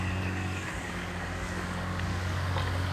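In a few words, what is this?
vehicle engine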